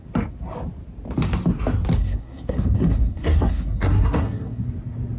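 Handling noises in a hamster cage: a string of irregular rustles and soft knocks in the paper bedding, with a heavier thump about three and a half seconds in.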